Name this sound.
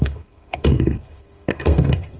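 tool parts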